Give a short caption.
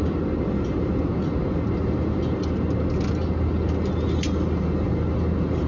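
Steady engine and airflow drone inside an Airbus A321-200 passenger cabin in flight, deep and even throughout.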